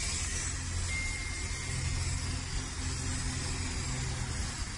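Aerosol can of brake cleaner spraying in a long, steady hiss onto a rusty rear wheel hub, washing off the grime before a new brake rotor goes on.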